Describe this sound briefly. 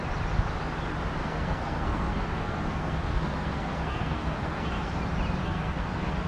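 St. Croix River water flowing: a steady rushing hiss, with a steady low hum underneath and faint high chirps here and there.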